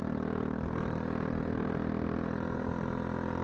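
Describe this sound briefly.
Small single-cylinder four-stroke engine of a 110 cc quad running under way in third gear.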